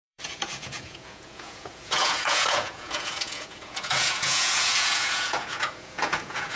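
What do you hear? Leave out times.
Aluminium flan mold and a clear plastic clamshell container handled on a countertop: irregular crackling clicks of the thin plastic and light knocks of the tin.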